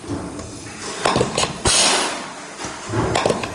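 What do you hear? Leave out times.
ZF transmission gear-shift tower being cycled on the bench by compressed air.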